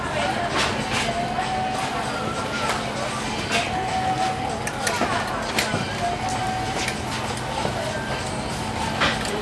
L'Aquila, Piazza d'Armi - 2017-05-22 03-Mercato pzza d'Armi